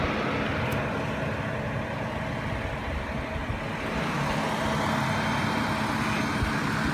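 Steady running noise of a car, an even rumble with a low hum throughout.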